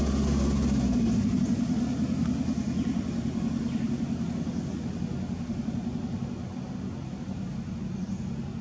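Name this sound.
vehicle engine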